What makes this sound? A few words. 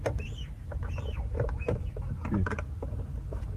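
mirror glass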